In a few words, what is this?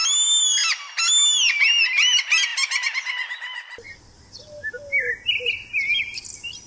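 animal calls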